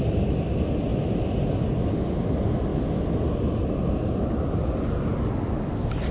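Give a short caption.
Steady rushing of water pouring through the open spillway gates of a dam, mixed with wind buffeting the microphone.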